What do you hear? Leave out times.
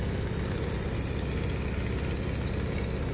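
Boeing Stearman biplane's radial engine and propeller running steadily in flight, heard from the open cockpit with a loud rush of wind over the microphone.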